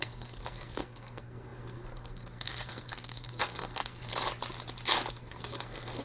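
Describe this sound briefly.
Foil wrappers of 2020 Panini Chronicles football card packs crinkling and tearing as they are ripped open by hand, in short spells of crackle throughout.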